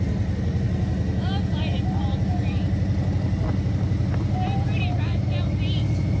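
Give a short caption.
Harley-Davidson V-twin motorcycle engine running steadily under way at low speed, heard from the rider's seat.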